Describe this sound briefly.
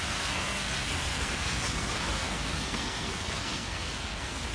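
Steady, rain-like hiss of wet snow falling, with a low rumble of wind on the microphone.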